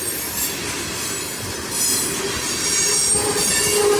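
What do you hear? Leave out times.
Train of tank cars rolling past on a curve: a steady rumble of steel wheels on rail, with wheel squeal from the curve in several high, drawn-out tones that come and go and swell louder a few times.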